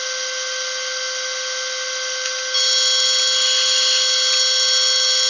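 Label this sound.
metal lathe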